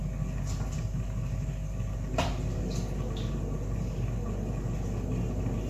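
Steady low hum of kitchen background noise, with a few faint clicks and one sharper knock about two seconds in, as boiled garden eggs are peeled by hand.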